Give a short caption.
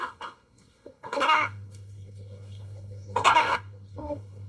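Farmyard fowl calling.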